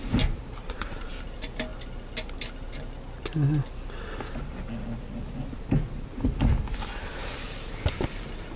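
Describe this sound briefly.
Irregular sharp clicks and knocks from a steel tape measure and a manual gear lever being handled as the lever is moved through its travel.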